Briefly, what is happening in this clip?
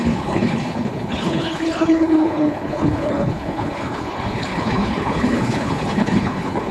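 A train passing on the line.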